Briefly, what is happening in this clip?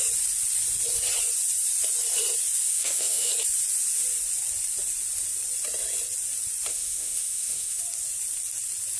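Cauliflower florets sizzling as they fry in oil in a black kadai, stirred with a flat metal spatula that scrapes and clicks against the pan.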